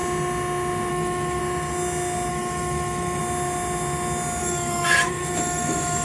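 Hydraulic power unit of a 100-ton forging press humming steadily as the ram comes down on a red-hot steel cylinder. A short sharp noise comes about five seconds in, and a couple of quick clicks near the end.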